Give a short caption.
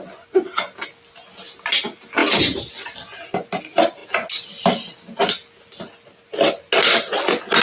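Paper sheets and a small packet being handled on a table.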